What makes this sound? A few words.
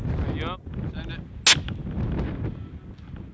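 rifle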